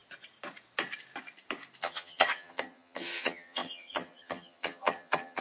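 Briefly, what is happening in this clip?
A metal fork pricking pizza dough in a metal baking pan.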